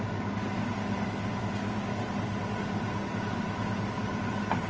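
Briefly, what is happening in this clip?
A metal spoon scraping and clinking against a stainless steel pan of charred chocolate a few times.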